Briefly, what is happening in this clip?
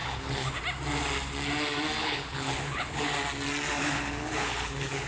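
Goosky S2 electric RC helicopter in flight, its rotors and brushless motors making a buzzing whine.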